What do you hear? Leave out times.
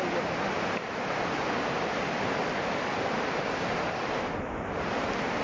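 River rapids rushing: a loud, steady rush of white water tumbling over a rocky riverbed.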